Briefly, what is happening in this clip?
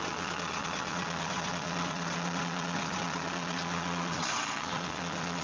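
Case 580 CK backhoe's engine running steadily while the backhoe is worked.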